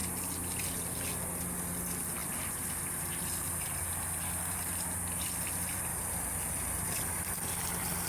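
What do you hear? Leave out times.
Water gushing steadily from the open end of a garden hose, a continuous hiss, with a steady low hum underneath.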